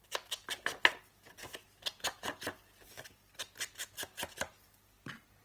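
An ink blending tool with a foam pad is dabbed and swiped along the edges of a sheet of patterned paper, distressing them with black ink. It makes an irregular run of short taps and scuffs on the paper.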